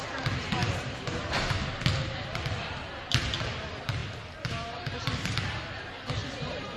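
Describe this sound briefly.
Several basketballs bouncing irregularly on a hardwood gym floor, many overlapping thuds, over indistinct voices of people talking in the gym.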